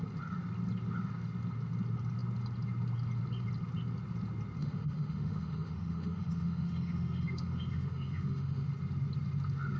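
Small birds chirping in short, scattered calls over a steady low rumble and hum, with one sharp tick about halfway through.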